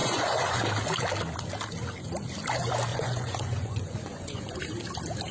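Water splashing as bodies plunge and move in shallow, muddy canal water: a loud splash right at the start, then quieter sloshing and small drips and laps.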